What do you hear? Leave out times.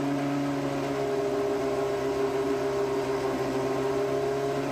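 The Williams FW04's Ford-Cosworth DFV V8 racing engine runs at a steady idle and is blipped by hand at the throttle.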